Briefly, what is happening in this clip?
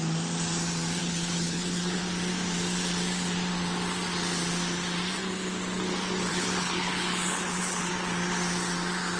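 Roadrunner, a Pro Sport class pulling tractor (engines up to 7000 cc), running flat out under load during a pull. The engine note stays high and steady, rising slightly a couple of times, over heavy exhaust noise.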